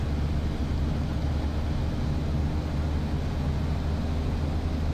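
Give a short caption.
Steady low rumble of road and engine noise heard inside a moving vehicle.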